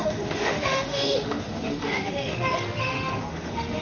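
High-pitched voices of children calling and chattering, heard over the general noise of the street.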